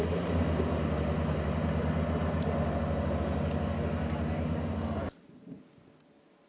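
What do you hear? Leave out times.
Off-road trial 4x4 special's engine revving hard under load as it climbs a steep dirt slope.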